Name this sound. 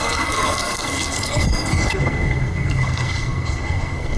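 water stirring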